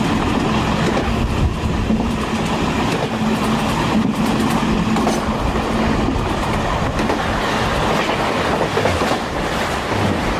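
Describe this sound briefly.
Taiwan Railways Chu Kuang express passenger car running at speed, heard from the rear parlor car: steady rumble of wheels on rail with irregular clicks over rail joints and a steady low hum.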